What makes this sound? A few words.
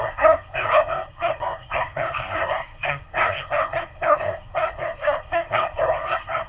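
beagle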